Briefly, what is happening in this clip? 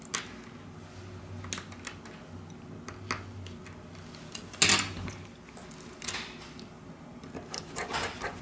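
Scattered small clicks, taps and scrapes of phone parts and tools being handled against the Xiaomi Mi 9T Pro's metal frame as the pop-up camera module and mainboard are fitted.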